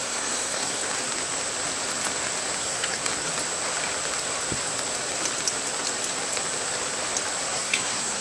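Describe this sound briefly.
Steady outdoor ambience: an even, rain-like hiss with scattered faint ticks, and a constant high-pitched whine.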